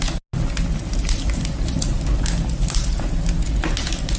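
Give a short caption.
Wood fire burning in an open fireplace: burning firewood crackling in dense, irregular snaps over a steady low rumble, with a few louder pops.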